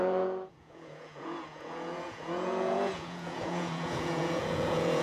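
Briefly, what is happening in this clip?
Ford Escort Mk1 RS2000's 1998 cc four-cylinder engine at full racing throttle. Its pitch climbs and drops sharply at each upshift, several times over.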